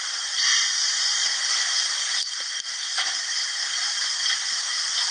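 A loud, steady hiss with no speech, the background noise of a poor-quality recording, with a few faint ticks.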